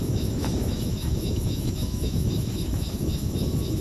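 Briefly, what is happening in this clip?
A steady chorus of crickets and other insects, with a fast, even pulsing at the top of the chorus, over a continuous low rustling noise.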